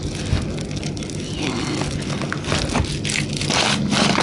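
Paper and a thin plastic bag crinkling and rustling as a parcel is unwrapped by hand, louder near the end.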